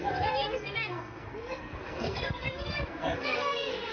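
Children's high-pitched voices, talking and calling out over one another while they play.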